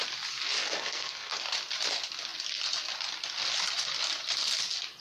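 Baking paper crinkling and rustling in irregular crackles as a rolled sponge cake sheet is unrolled and smoothed flat by hand.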